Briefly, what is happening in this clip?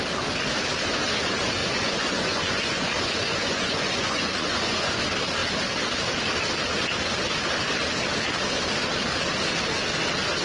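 Steady gentle rain, an even hiss with scattered individual drops ticking through it.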